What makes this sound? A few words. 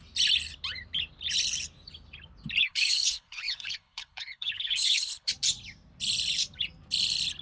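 budgerigar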